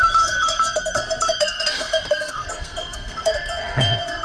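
Bells on a herd of goats clanking and ringing irregularly, several bells of different pitch at once.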